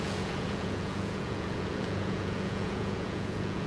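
Steady low engine hum and road noise heard from inside a vehicle's cab, even throughout with no change.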